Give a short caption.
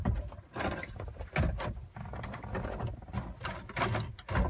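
Wiring harness, plugs and cables rustling and knocking as they are pushed back into the dash cavity behind a car stereo head unit, with the unit's metal chassis shifting in its opening. Irregular clicks and knocks.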